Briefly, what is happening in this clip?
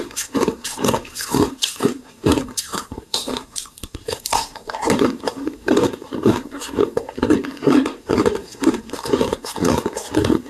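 Ice cubes being bitten and chewed: a fast, steady run of sharp crunches, broken by a few brief pauses.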